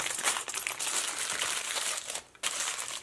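Aluminium foil crinkling and crackling as it is folded and rolled tightly around a fish to make a foil packet, with a brief pause about two and a half seconds in.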